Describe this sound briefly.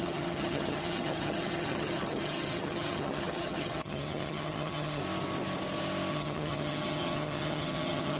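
Motorboat engine running steadily with the boat under way, several steady engine tones under a loud continuous rush of wind and water.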